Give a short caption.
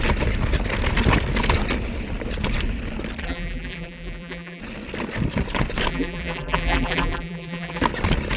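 Haibike electric mountain bike descending a rocky dirt trail, heard from a handlebar-mounted camera: wind rushing over the microphone as a heavy low rumble, with the bike knocking and rattling over bumps.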